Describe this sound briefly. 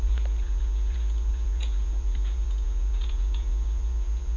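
Steady low electrical hum.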